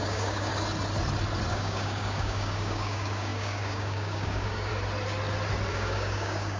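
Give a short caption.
Traxxas TRX-6 Mercedes-Benz G63 6x6 RC crawler driving on a hard stone floor: the steady whir of its electric motor and gears, rising and falling a little in pitch with the throttle, over a constant low hum.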